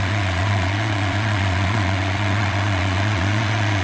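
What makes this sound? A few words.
tractor engine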